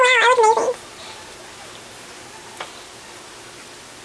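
A woman's brief, high, warbling vocal note with a wobbling pitch, under a second long. A faint click follows about three seconds in.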